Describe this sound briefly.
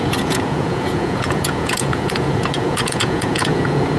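Irregular small clicks and crackles of thin aluminium foil being pinched and creased with metal tweezers, coming in scattered clusters over a faint steady hiss.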